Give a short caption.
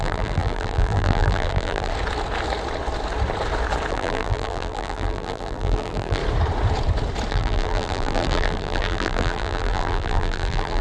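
A bicycle rolling along a gravel track: tyres crunching over the gravel and the bike rattling, under steady wind rumble on the handlebar camera's microphone.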